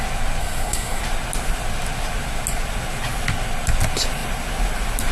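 About eight irregular, scattered clicks of a computer mouse and keyboard while a component is being placed in PCB design software, over a low steady hum.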